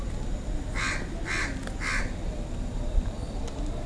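Three short, harsh bird calls about half a second apart, faint over quiet room tone.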